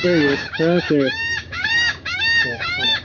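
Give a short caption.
A bird calling over and over.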